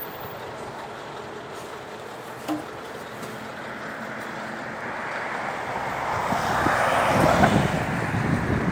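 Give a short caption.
Steady road traffic noise.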